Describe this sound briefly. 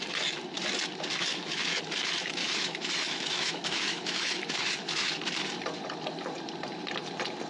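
Eggs frying in a nonstick pan on a camp stove, with a steady burner hiss and sizzle under everything.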